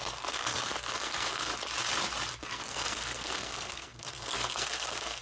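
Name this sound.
plastic bag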